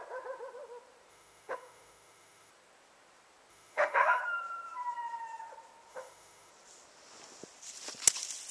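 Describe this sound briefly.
Coyotes howling and yipping across the lake in three wavering bouts.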